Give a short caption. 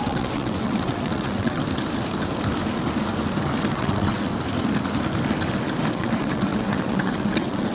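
OO gauge model coal train running past: the small model locomotive's motor and the coal wagons' metal wheels rattling and clicking steadily along the track.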